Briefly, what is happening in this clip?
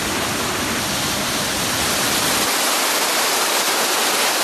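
Small waterfall cascading over rocks.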